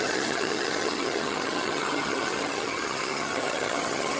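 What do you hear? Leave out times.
AGARO 2000-watt hair dryer with its narrow concentrator nozzle running steadily: a loud, even rush of blown air with a faint steady high whine.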